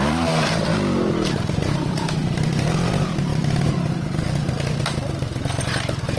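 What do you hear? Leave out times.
Trials motorcycle engine running at low revs as the bike picks its way over rocks.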